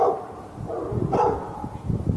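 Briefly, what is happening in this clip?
A dog barking over and over: sharp single barks and quick runs of two or three, about ten in all, at irregular intervals.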